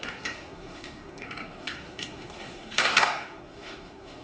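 Plastic toy car and racetrack pieces clicking and knocking as they are handled, with a louder rattling clatter about three seconds in.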